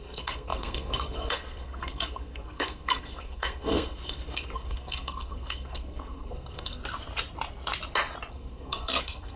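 Metal spoons scraping and clicking against small foil trays, mixed with close-miked chewing and mouth sounds of people eating a soft milk sweet (malai chum chum); a scatter of sharp clicks, the loudest about nine seconds in.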